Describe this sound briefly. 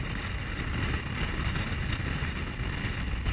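Steady wind and road noise from a moving vehicle carrying the camera, a low rumble under a rushing hiss.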